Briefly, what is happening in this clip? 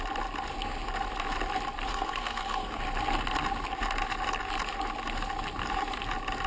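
Mountain bikes rolling over a rough, grassy dirt track: a continuous rumble and rattle, with small knocks from bumps throughout, heard from a camera riding along on a following bike.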